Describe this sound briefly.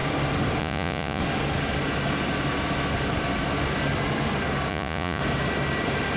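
A crawler rotary tiller's Kubota DC95 diesel engine runs steadily under load as the machine tills wet paddy mud. The engine note holds even throughout.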